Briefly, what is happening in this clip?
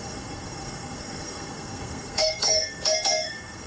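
Pieces of caesium metal reacting violently with water in a stainless steel dish: sharp bangs, several in quick pairs, each setting the metal dish ringing.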